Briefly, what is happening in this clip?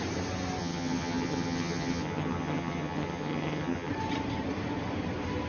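Steady mechanical hum and noise of machinery running in a workshop, constant throughout with no distinct knocks or starts.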